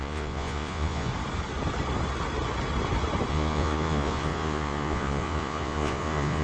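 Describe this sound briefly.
Motorbike running at steady road speed.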